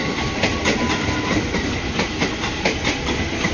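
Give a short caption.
JR 205 series electric commuter train running past.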